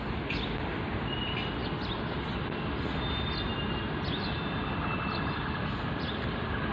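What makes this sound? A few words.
ambient noise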